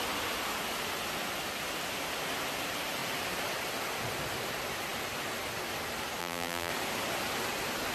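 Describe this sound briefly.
Heavy rain falling on a tarp roof covering, a loud steady hiss.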